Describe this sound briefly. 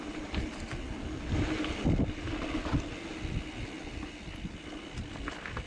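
Mountain bike rolling over dirt singletrack: a steady rumble of tyres, with frequent knocks and rattles over bumps and a steady hum underneath.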